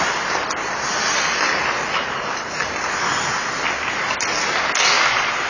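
Ice hockey game on the rink: a steady hiss of skates scraping the ice, with a few faint clicks of sticks or the puck.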